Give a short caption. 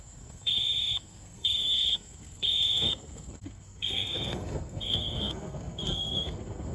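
Wheelock AS fire alarm horn/strobe's horn beeping in groups of three with a pause between each group, the temporal-three evacuation pattern, still sounding while the burnt unit is in flames.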